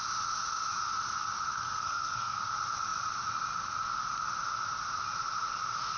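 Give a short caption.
A dense chorus of periodical cicadas: a steady, unbroken high-pitched drone that holds at one level throughout.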